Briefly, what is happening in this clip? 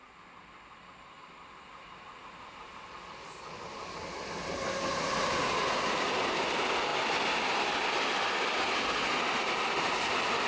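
Electric freight train of container wagons passing close by.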